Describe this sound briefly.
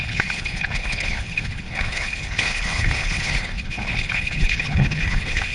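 Skis sliding and scraping over firm groomed snow, with wind rumbling on the microphone.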